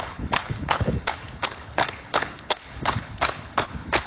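A group of people clapping their hands together in a steady rhythm, about three claps a second.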